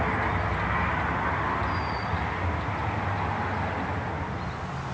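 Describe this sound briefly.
Steady outdoor background noise with a low hum.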